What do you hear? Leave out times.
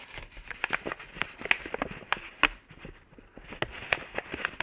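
A small sheet of green paper crinkled and rubbed right against a microphone's grille.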